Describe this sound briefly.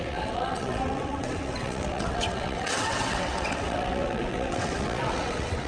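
Badminton rackets striking a shuttlecock in a doubles rally.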